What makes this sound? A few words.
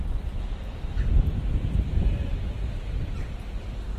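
wind noise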